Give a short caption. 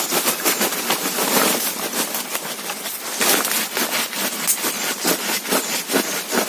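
Rustling and crackling of dry leaves and banana plant debris being handled and cut at the base of a banana plant: a dense run of small irregular clicks.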